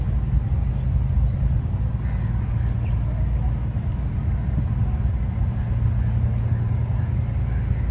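Steady low rumble of bumboat engines running at the ferry jetty.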